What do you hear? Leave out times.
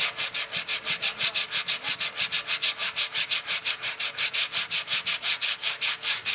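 Sandpaper rubbed by hand over the oak of a wine barrel's head and chime, smoothing down a chime-leak repair. It starts with a few uneven strokes.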